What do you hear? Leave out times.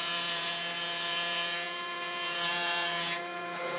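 An electric power tool running on wood, with a steady motor hum under the working noise. The sound changes abruptly several times, as at cuts between clips.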